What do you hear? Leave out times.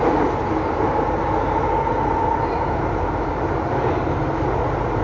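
Delhi Metro train running at speed, heard from inside the carriage: a steady rumble of wheels on rail with a faint whine and occasional light clicks.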